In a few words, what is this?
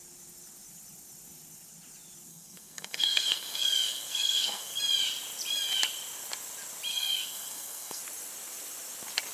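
bird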